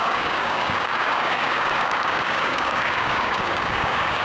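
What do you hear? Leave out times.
Garden-scale model train running along its track, heard from on board: a steady rolling rattle of wheels on rail that swells and eases.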